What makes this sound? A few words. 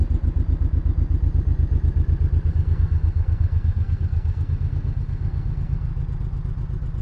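motorcycle engine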